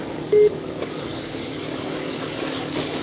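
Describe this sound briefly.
Nitro-powered 1:8 scale off-road RC buggies running, their small glow-fuel engines whining higher and lower as they rev.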